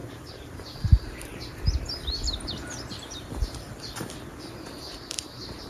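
Small birds chirping with short, quick high calls, busiest about two and a half seconds in, over a faint outdoor background. Three low thumps stand out, the loudest about a second in.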